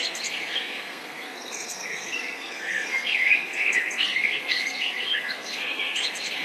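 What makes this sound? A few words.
birds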